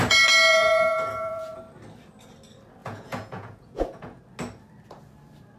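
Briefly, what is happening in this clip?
Metal parts knocking and clanking as they are handled.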